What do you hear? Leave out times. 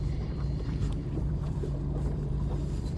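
A boat motor runs steadily with a low hum.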